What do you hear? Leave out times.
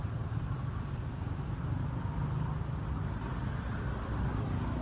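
Steady low rumble of outdoor background noise with an even hiss above it, unchanging throughout.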